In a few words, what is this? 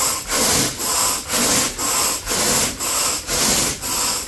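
carpet rake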